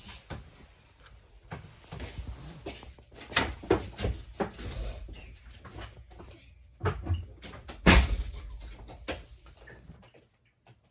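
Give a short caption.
Scattered knocks and thumps of things being handled and moved.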